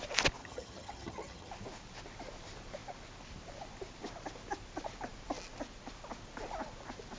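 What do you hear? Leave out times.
Eleven-day-old goldendoodle puppies nursing.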